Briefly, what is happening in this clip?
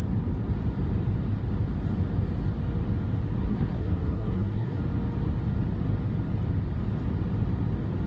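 Cabin noise of an Airbus A320 in flight, heard from a window seat over the wing: a steady low rumble of the jet engines and rushing air, with a faint steady hum above it.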